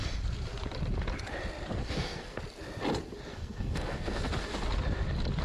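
Wind buffeting the microphone over a steady low rumble, as of a mountain bike rolling over a rough trail, with one sharp knock about three seconds in.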